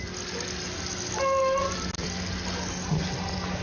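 A short, high-pitched cry about one and a half seconds in, held on one pitch, over a steady low hum.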